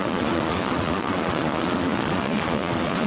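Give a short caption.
Train passing on the rails.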